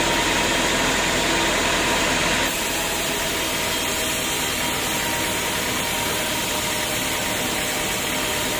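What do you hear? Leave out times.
Vertical band sawmill running steadily, its blade cutting lengthwise through an old teak log. The noise shifts in tone a few times as the cut goes on.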